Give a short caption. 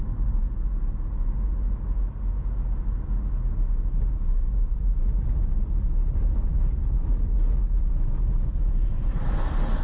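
Steady low rumble of a car driving along a road.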